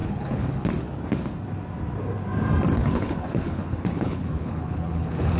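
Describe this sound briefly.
Aerial fireworks bursting: a steady run of sharp bangs and crackles.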